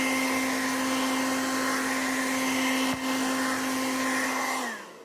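Hairdryer running steadily, a rush of air with a steady hum, blowing cleaning fluid off a circuit board to dry it. About four and a half seconds in it is switched off and winds down, its hum falling in pitch as it fades.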